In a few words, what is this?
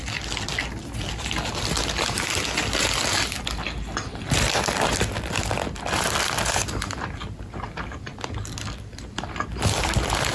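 paper wrapper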